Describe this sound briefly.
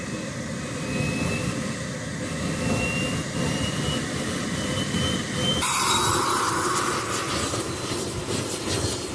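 Homemade turbojet built from a car turbocharger starting up.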